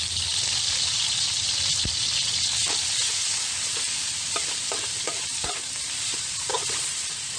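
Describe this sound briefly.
Pork belly and garlic sizzling in a large metal wok.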